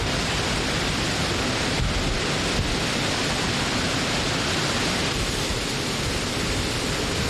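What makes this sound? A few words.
wind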